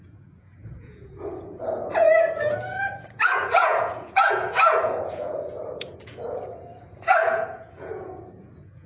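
Dog giving a short rising and falling howl-like whine about two seconds in, then a run of loud sharp barks and yelps, with one more loud bark a little past seven seconds.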